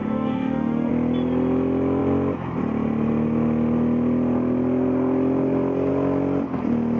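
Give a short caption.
Bajaj Pulsar F250's single-cylinder engine and exhaust under way, pulling up through the gears.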